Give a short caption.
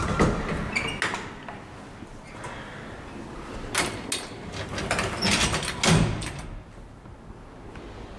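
Landing door and sliding metal bar gate of a vintage gated elevator being opened and shut: handling clicks, knocks and metal rattles.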